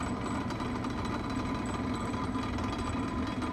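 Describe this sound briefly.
Hydraulic vibratory pile driver running, vibrating a steel H-pile down into sandy ground: a loud, steady mechanical din with a constant hum that does not let up.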